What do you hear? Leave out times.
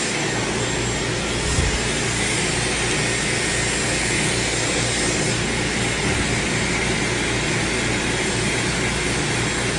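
Dyson hair dryer blowing steadily as hair is dried and brushed straight. A few short low thumps break in.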